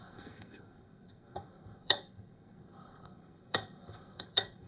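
A metal spoon clinking against a glass martini glass as crushed biscuit crumbs are spooned in and pressed down: about five sharp clinks, two close together near the end.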